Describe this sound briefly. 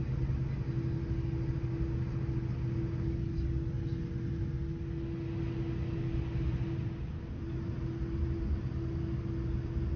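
Steady cabin noise inside a Boeing 787-10 on the ground after landing, its jet engines at idle, with a steady low hum.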